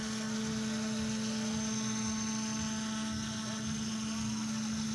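MultiCam CNC router's spindle running at speed, its bit engraving letters into a board. It makes a steady high whine over a steady low hum, with the hiss of the cut.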